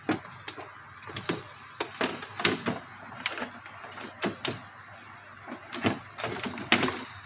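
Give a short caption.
Irregular plastic clicks, taps and rustling from hands handling wires and pressing them into the push-in spring terminal blocks of an air cooler's circuit board. The clicks come in several short clusters with pauses between them.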